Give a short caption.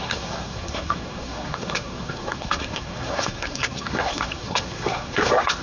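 Small waves lapping and sloshing at the edge of a lake.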